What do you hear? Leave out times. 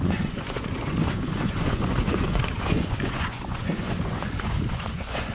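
Mountain bike ridden over a forest dirt trail.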